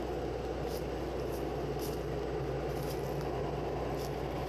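Footsteps crunching on dry leaf litter along a forest path, a faint crackle about once a second, over a steady noise on the phone's microphone.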